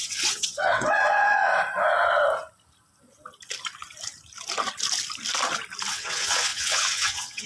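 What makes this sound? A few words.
rooster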